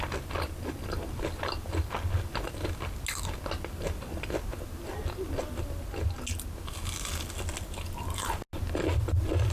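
Close-miked chewing of crispy fried food, with many small irregular crunches and wet mouth sounds. A brief cut-out just before the end, then the chewing is louder.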